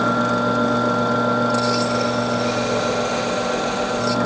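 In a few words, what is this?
drill press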